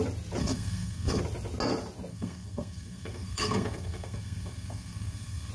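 Metal slotted spatula stirring methi leaves and gram flour in a kadai, scraping and knocking against the pan in several strokes over the first few seconds, the loudest about two seconds in. After that there is only a faint steady hiss.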